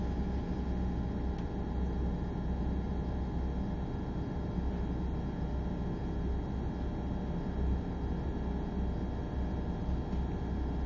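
Inside a Kintetsu 6600 series field-chopper electric train standing at the station: a steady hum of its onboard equipment, with a low rumble and a few constant tones, and no acceleration.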